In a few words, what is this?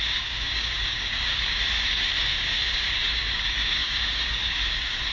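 motorcycle wind noise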